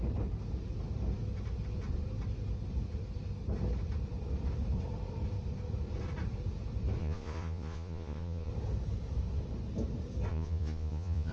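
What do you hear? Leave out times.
A moving TER regional train heard from inside the carriage: a steady low rumble of wheels on rails, with clicks and knocks at irregular intervals.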